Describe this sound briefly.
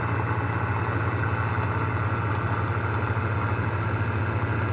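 A tracked farm tractor's diesel engine runs steadily under load as it ploughs a flooded rice paddy.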